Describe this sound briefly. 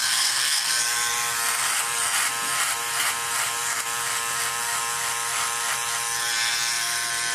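Philips OneBlade electric trimmer-shaver running with a steady buzz as it is drawn over the face, cutting stubble.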